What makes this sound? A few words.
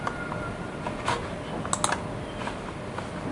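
clicks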